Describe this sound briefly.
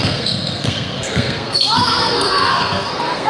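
Basketball game sounds echoing in a large gym: a ball dribbling on the court, with voices calling out throughout.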